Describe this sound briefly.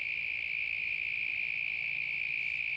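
Insects calling in a steady, unbroken chorus on one high pitch.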